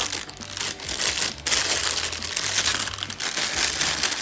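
Packaging crinkling and rustling continuously as it is handled by hand while parts are unpacked.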